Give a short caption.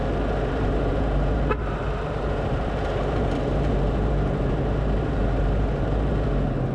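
Engine of a vehicle being driven, running steadily over road noise.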